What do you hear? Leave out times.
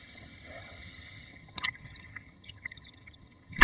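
Muffled underwater ambience through a submerged camera housing.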